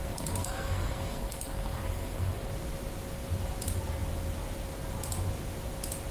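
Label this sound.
computer keyboard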